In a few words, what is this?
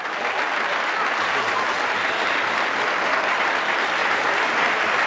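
crowd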